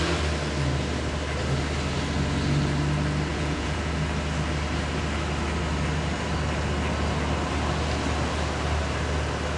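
A steady low motor drone with a constant hum.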